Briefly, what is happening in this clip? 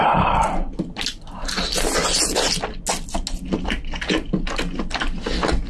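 Close-up cracking and snapping of a cooked giant crayfish's shell and legs as they are broken apart by hand, with crunching and chewing in between.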